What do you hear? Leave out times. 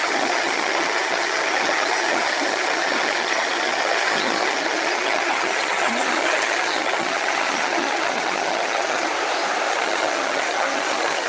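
Shallow river rushing over stones and riffles.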